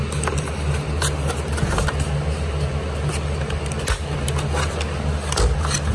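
The plastic body of a Kodak Kodamatic 930 instant camera being handled: light rustling and small clicks, with two sharp clicks about three and a half and five seconds in, the second the louder, over a steady low hum.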